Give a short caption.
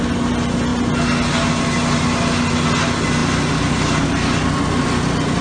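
A sawmill's saw runs with a steady machine hum and makes two cutting passes through a teak log.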